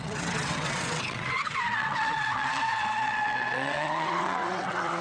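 A Suzuki Alto kei car drifting, its tyres screeching in a long skid. About a second in, the screech settles into a steady squealing tone, and in the second half the small engine revs rising.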